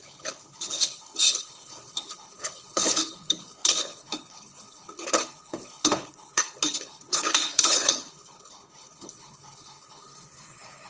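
A metal spatula scraping and knocking against the inside of a pressure cooker pot as a tomato-onion masala frying in oil is stirred, with a light sizzle underneath. The strokes come irregularly, about one or two a second, and stop about eight seconds in, leaving only the faint sizzle.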